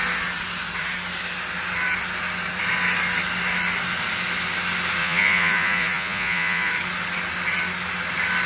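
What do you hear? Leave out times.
Electric angle grinder running steadily, its disc grinding against the steel backing plate of a car brake pad, the noise wavering slightly as the pad is pressed to the disc.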